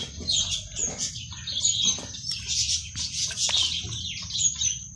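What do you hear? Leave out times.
Many small birds chirping and trilling rapidly and almost without pause. Short splashes and scrapes come through at intervals as water is sprinkled by hand from a bucket onto freshly sown soil.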